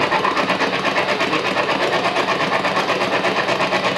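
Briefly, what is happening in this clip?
PSB-11 spirit box sweeping through radio frequencies: a steady, rapidly chopped radio static with brief snatches of station audio, from the device's speaker.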